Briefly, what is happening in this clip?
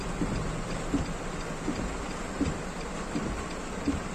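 Heavy rain pelting a car's roof and windshield, heard from inside the cabin: a steady hiss dense with sharp, irregular drop ticks, over a steady low hum.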